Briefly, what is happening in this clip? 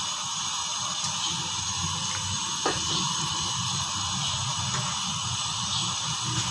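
Steady hiss from a steel biryani pot cooking on the stove as soft par-boiled rice is layered in.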